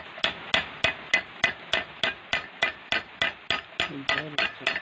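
Hand hammer striking a metal mug held over an iron rod stake, about three and a half even blows a second, each with a short metallic ring: hand-hammering a textured finish into the mug.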